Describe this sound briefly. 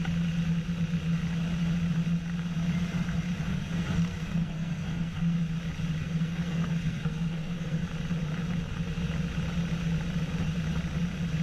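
Microlight flying boat's engine and pusher propeller in flight, a loud steady drone that holds at one pitch.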